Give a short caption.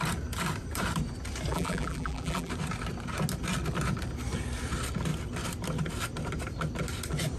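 Irregular small clicks and scrapes of a screwdriver and hands working on the plastic coolant overflow tank and its mounting in a van's engine bay.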